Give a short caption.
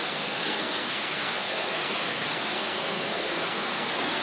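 Label scraper machine for plastic-bottle recycling running, a loud, steady rushing noise from the belt-driven drum churning its load.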